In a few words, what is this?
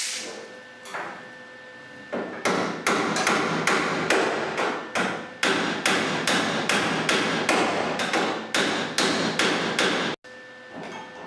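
welder and hammer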